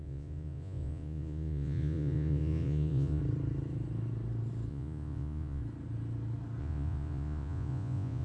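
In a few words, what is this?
road traffic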